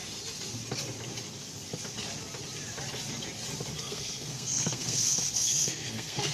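Hand-pulled rickshaw rolling along a paved path: a steady rumble from the wheels with frequent small clicks and knocks from the wheels and wooden cart.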